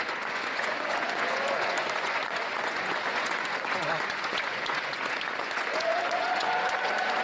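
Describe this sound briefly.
Large theatre audience clapping in a long, steady ovation, with a few scattered voices calling out over the clapping.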